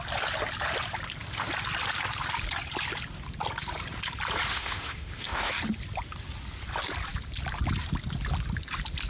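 A hoe digging into waterlogged mud, with irregular wet scraping and splashing strokes and water trickling and sloshing.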